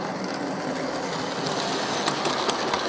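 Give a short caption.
Bachmann OO gauge model of the WW1 ambulance train running along the track: a steady whirr and rumble of the model's motor and wheels.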